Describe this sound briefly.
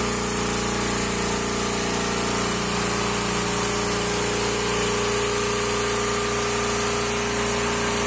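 Hatlapa W 220 compressor, driven by an electric motor, running steadily on test with a continuous loud mechanical clatter.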